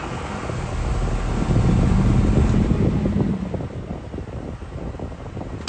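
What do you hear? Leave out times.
John Deere 6615 tractor's six-cylinder diesel engine, heard from inside the cab, idling with the tractor stationary.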